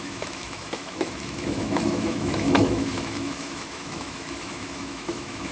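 Rain during a thunderstorm, with scattered drops tapping sharply. A low rumble of distant thunder builds about one and a half seconds in, peaks near the middle and fades away.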